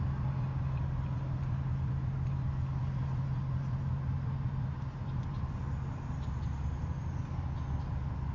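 A truck engine idling with a steady low hum, with a few faint clicks and taps as a glad hand coupling is screwed onto an air line.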